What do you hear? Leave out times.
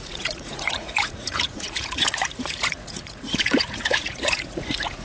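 Shallow river water splashing and dripping in many irregular small splashes as hands rinse a freshly bled pink salmon in it.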